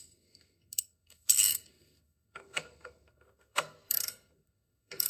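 Ratcheting spanner tightening a bolt into a metal headstock: short ratchet strokes, about seven, coming at uneven intervals.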